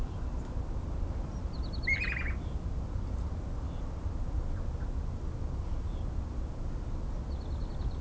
Prta del Bosque, Bosques del Refugio, León, Gto., Mexico - En el camino del Cerro Gordo.
On the way to Cerro Gordo.
Some birds, very distant traffic, some flies or mosquitoes, some other animals, a closer vehicle, and the footsteps of someone who passed by on the path made of stones are heard.
I made this recording on september 13th, 2022, at 10:23 a.m.
I used a Tascam DR-05X with its built-in microphones and a Tascam WS-11 windshield.
Original Recording:
Type: Stereo
Se escuchan algunos pájaros, tráfico muy lejano, algunas moscas o zancudos, algunos otros animales, algún vehículo más cercano y los pasos de alguien que pasó cerca por el camino empedrado.
Esta grabación la hice el 13 de septiembre 2022 a las 10:23 horas.
Guanajuato, México, 13 September 2022, 10:23